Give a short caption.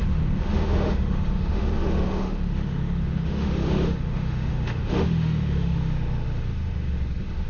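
Honda Monkey's small single-cylinder four-stroke engine through a Takegawa Z-style aftermarket muffler, revving up and easing off repeatedly as the mini-bike rides along and past.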